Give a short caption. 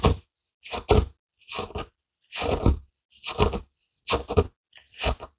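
Pestle crushing and grinding grains in a mortar.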